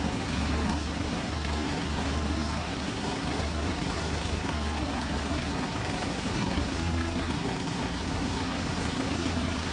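Engine of a small Brookville 42-inch gauge industrial locomotive running steadily at light throttle while it rolls slowly along the track, heard from inside the cab: a constant low hum under a broad even rumble.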